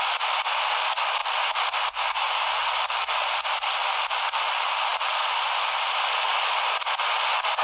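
Shortwave static hiss from the XHDATA D-328 portable radio's speaker as its dial is tuned between stations, crossed by a rapid run of faint clicks and getting a little louder near the end.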